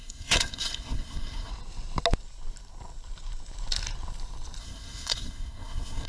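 Skiing down powder snow, heard from a body-mounted camera: a steady low rumble of movement against the microphone, broken by sharp knocks roughly every second and a half, the first, about half a second in, the loudest.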